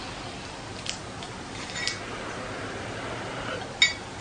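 Glass bong bubbling softly as smoke is drawn through the water. About four seconds in, the glass bowl piece clinks twice with a short ringing as it is pulled from the stem.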